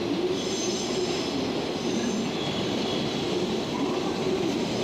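A JR DD51 diesel-hydraulic locomotive hauling cars as it approaches, its engines running with a steady low drone. A thin, high squeal from the wheels sits on top.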